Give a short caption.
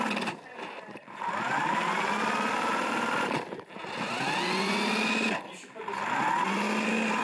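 Small electric motor and gears of a toy RC car whining in repeated surges as it speeds up and slows down.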